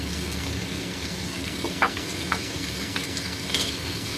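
Boiled potato pieces and green peas sizzling in hot oil in an aluminium kadhai: a steady frying hiss with a few short crackles.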